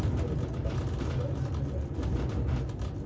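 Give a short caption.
Tatra T3 tram running along the track, heard from the driver's cab: a steady low rumble of motors and wheels on rail.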